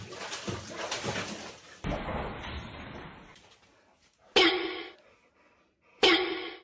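Water splashing and sloshing in a bath tub as a boxer dog is lowered into it and struggles. Near the end the dog gives two loud, short, pitched cries about a second and a half apart, protesting at the bath.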